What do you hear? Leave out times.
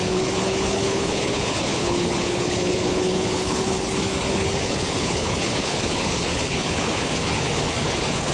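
Yamaha XSR900's CP3 inline-three engine accelerating hard from a traffic light.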